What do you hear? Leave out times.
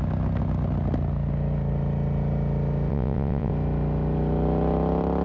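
2018 Yamaha MT-07's parallel-twin engine through an open Akrapovic carbon full exhaust with the dB killer removed, heard from the rider's seat while riding. The revs climb in several sweeps under throttle, drop back at gear changes or roll-offs, and hold steady between.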